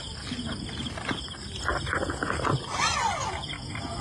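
Chorus of crickets and other night insects: a steady, high, pulsing trill. A few short clicks come about two seconds in, and a brief falling call about three seconds in.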